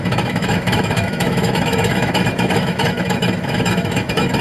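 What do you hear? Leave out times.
Microwave oven running: a steady hum and whir with a grainy rattle.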